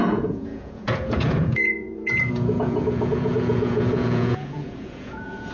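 A kitchen appliance being worked: a few clicks and clatters, two short beeps about one and a half seconds in, then a steady electric hum for about two seconds that stops abruptly.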